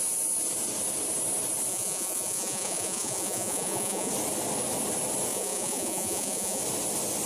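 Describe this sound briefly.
JetCat PHT2 model helicopter turbine running steadily, a constant high-pitched whine over rushing exhaust and rotor noise, as the scale Alouette II model helicopter hovers.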